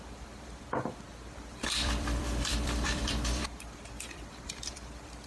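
Small objects being handled on a tabletop: a sharp click about a second in, then nearly two seconds of rustling and scraping, then a few light taps.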